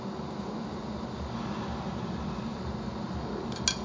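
Steady low background hum and hiss of room noise, with one short, sharp click just before the end.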